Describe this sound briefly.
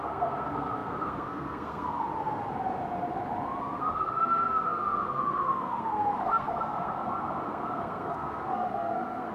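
Sirens of a responding fire engine and ambulance wailing: two slow rising-and-falling sweeps that overlap out of step with each other, over a steady rumble of city traffic. The sirens slowly fade.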